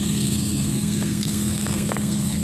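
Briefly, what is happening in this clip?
Outdoor ambience at a flooded rice paddy: a steady low hum with a thin high whine above it, short faint chirps scattered through, and a few light clicks.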